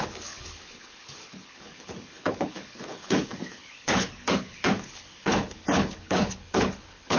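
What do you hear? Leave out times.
Gloved palms thumping a Hyundai Solaris's plastic front bumper beside the headlight: a few scattered knocks.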